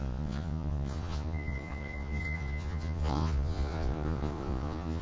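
Suburban electric train's low, steady rumble heard from inside the carriage as it comes into a station, with a single steady high beep lasting about a second and a half, then a short clatter about three seconds in.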